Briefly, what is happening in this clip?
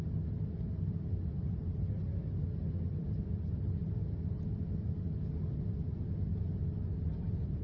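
Steady low rumble of a Boeing 787-9's engines and airflow heard inside the passenger cabin in flight.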